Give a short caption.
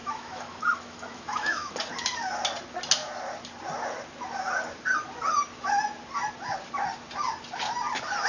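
Dogs, a Dalmatian puppy and beagles, whining and yipping in many short, wavering high cries, one after another.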